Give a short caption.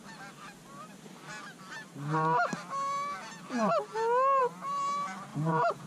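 Canada goose honks.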